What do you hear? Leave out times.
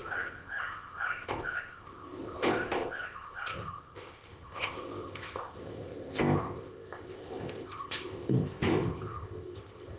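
Crows cawing repeatedly, mixed with several sharp knocks and thuds.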